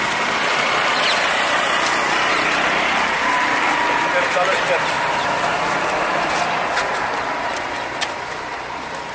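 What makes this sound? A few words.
road traffic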